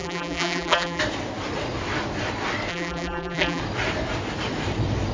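Handheld whiteboard eraser rubbing across a whiteboard in repeated wiping strokes, with two sharper strokes about half a second in.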